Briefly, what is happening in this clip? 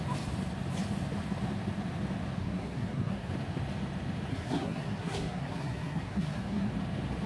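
Diesel passenger train rolling along a station platform: wheels clicking and knocking irregularly over the rail joints above a steady low hum.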